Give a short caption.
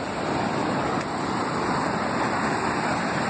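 Shallow surf washing up over wet sand around bare feet.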